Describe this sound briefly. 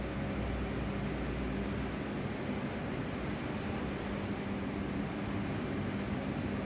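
Grain-cleaning machine running: a steady mechanical drone and hiss of its fans and motors, unchanging throughout.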